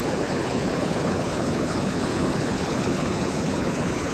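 Steady rushing of water over rocks, an even noise without surges or breaks.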